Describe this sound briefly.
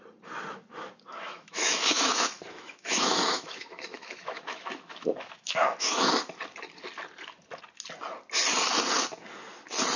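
A man slurping spicy instant ramen noodles with chopsticks.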